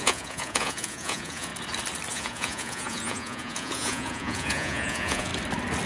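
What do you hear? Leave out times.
Footsteps of a person walking across a wooden footbridge, a run of knocking steps on the boards, over a steady outdoor rush.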